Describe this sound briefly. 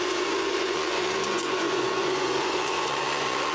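Hoover Decade 80 upright vacuum cleaner switched on.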